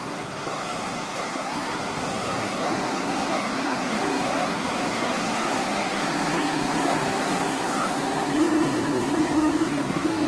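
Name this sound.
truck engine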